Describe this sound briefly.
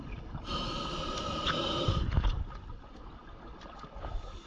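A scuba diver's regulator breathing underwater: about three slow breaths, each a hissing inhale and a gurgling rush of exhaled bubbles.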